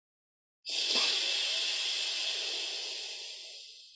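A forceful breath through one nostril during alternate nostril breathing: a rush of air that starts abruptly about a second in and fades away over the next three seconds.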